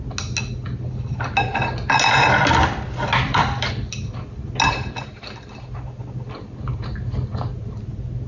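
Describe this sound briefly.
Chopsticks and a spoon clinking and clattering against the dishes and the stone stew pot.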